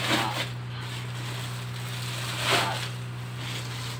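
Rustling and crinkling of a white woven plastic sack and plastic-wrapped zipper rolls being packed into it, in irregular bursts with the loudest about two and a half seconds in, over a steady low hum.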